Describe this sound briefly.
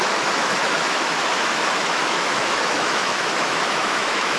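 Shallow, rocky stream running over small riffles: a steady rush of water.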